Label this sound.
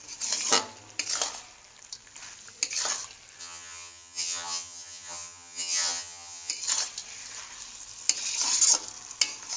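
stirring food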